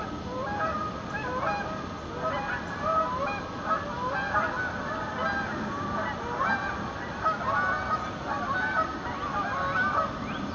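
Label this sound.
goose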